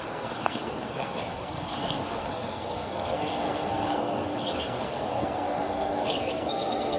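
Rural outdoor ambience: scattered short bird chirps over a steady high insect drone and a steady rushing background noise, which grows a little louder about three seconds in.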